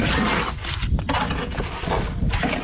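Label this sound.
trowel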